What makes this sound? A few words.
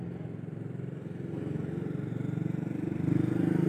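engine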